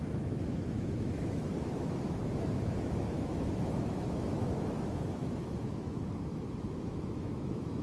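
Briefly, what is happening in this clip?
Ocean surf breaking and washing up a sandy beach.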